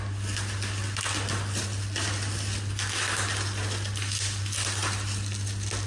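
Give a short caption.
Rustling and crackling handling noise close to the microphone, from clothing and plastic wrapping, in irregular bursts with a few sharp clicks over a steady low hum.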